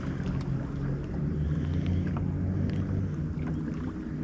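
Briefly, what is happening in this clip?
Boat motor running with a steady low hum, a few light clicks over it.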